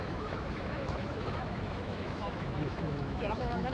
Soundscapes > Urban
071 PEDROINESBRIDGE TOURISTS WATER-PLAY 2
Sounds recorded between Jardim Botânico and Convento de São Francisco (Coimbra, Portugal, 2018). Recorded with Zoom H4n mk1, using either built-in mics, Røde shotgun (I forgot which model...) and different hydrophones built by Henrique Fernandes from Sonoscopia.
play, tourists, water